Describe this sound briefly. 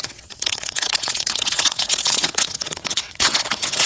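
Foil wrapper of a trading-card pack crinkling and tearing as it is ripped open by hand.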